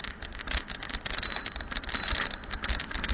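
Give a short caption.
Mountain bike riding over a loose gravel track.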